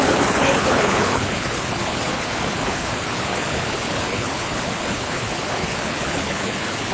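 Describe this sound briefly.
Heavy rain falling steadily, an even dense hiss.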